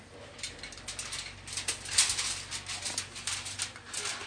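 Aluminium foil crinkling and crackling in quick, irregular bursts as a fish wrapped in it is stuffed with steamed vegetables by hand, thickest from about two seconds in, over a low steady hum.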